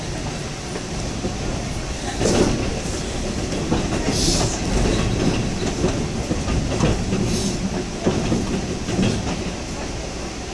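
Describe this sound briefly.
Keihan electric train heard from inside the carriage while running at speed: a steady low rumble of wheels on rail, with several sharp clacks over rail joints.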